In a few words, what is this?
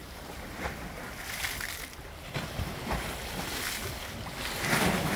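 ocean waves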